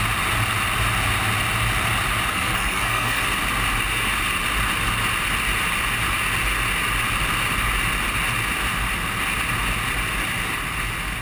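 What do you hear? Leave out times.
Suzuki Katana 750's inline-four engine running steadily at highway cruising speed, mixed with a heavy rush of wind.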